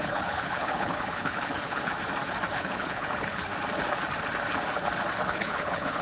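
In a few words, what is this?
fountain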